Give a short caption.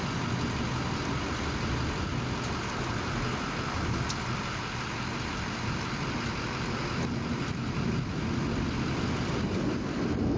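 Steady hiss of heavy rain from a summer thunderstorm.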